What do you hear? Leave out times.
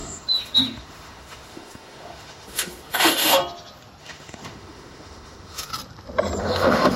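Metal scraping and clattering in several separate bouts as a steel door plate and a metal baking tray are handled at the mouth of a wood-fired clay dome oven. Short bird chirps sound faintly in between.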